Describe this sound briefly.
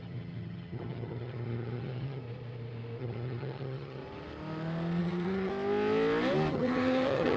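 Formula Renault 3.5 single-seater's engine, heard from onboard.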